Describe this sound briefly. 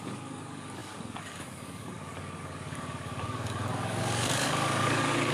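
A vehicle engine passing close by.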